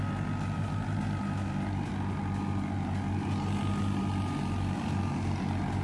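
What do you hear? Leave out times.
Tractor-driven wheat thresher running: a loud, steady engine drone with a thin, high, steady whine over it.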